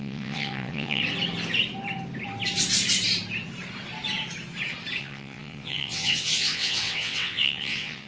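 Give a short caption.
Caged budgerigars chirping and chattering in many short, quick calls, over a steady low hum.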